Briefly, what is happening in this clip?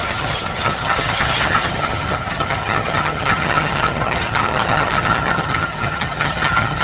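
GWR Collett 2251 class 0-6-0 steam locomotive hauling a passenger train past, its exhaust beats and wheels on the rails getting louder as it nears.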